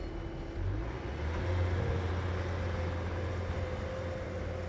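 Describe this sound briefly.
Bobcat skid steer's diesel engine running steadily with a thin high whine.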